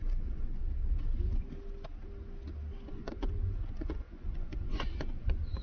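Steady low rumble with scattered light clicks and knocks as plastic dashboard trim and wiring are handled, and a brief steady hum near the middle.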